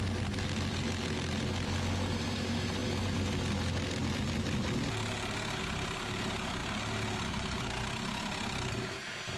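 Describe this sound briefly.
Cordless drill boring through a metal seat bracket to enlarge a slot.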